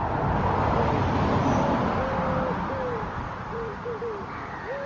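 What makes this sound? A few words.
pigeon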